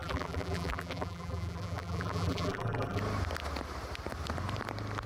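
Bajaj Pulsar motorcycle's single-cylinder engine running as it is ridden slowly on a wet road, rising briefly about two and a half seconds in. Rain ticks and crackles over it.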